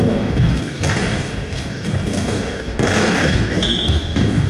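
Knocks and thuds of a stick-and-ball game in an echoing sports hall: running footsteps, sticks and the ball striking the floor. A brief high squeak comes near the end.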